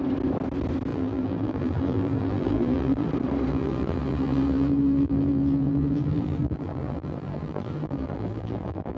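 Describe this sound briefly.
Alexander Dennis Enviro200 Dart single-decker bus under way, heard from on board: steady engine and road noise.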